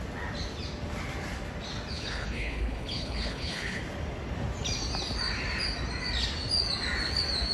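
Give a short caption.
Birds calling in the trees: scattered short, harsh calls.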